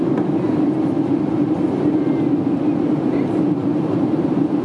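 Steady cabin drone of a Boeing 767 in flight: jet engine and airflow noise heard from inside the passenger cabin, an even low hum that does not change.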